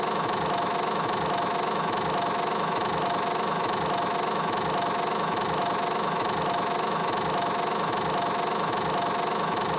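A machine running steadily: an even drone with a constant hum and a low, regular throb underneath.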